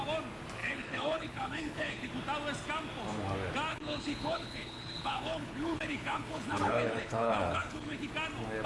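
A man's voice talking steadily at a low level, most likely the television commentary on the football match footage playing on screen. A brief steady high tone sounds near the middle.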